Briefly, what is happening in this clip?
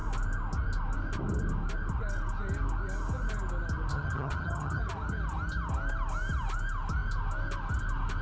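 Emergency vehicle siren on a fast yelp.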